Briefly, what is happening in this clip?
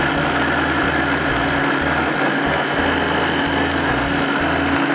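Vitamix blender motor running at speed, puréeing fresh tomatoes with herbs and spices.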